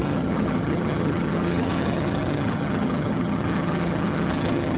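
A motor vehicle's engine running steadily as it drives along, a constant low hum.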